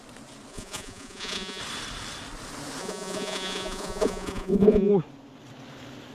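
Swarm of honey bees buzzing steadily around their nest as it is smoked. About four and a half seconds in comes a brief, loud pitched call.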